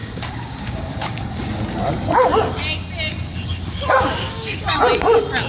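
A small dog barking: two sharp barks, about two and three and a half seconds in, with yips around them and more at the end, over voices and a steady low background rumble.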